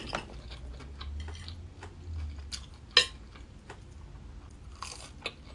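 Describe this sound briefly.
Knife and fork clicking against a plate while cutting cheese-topped toast.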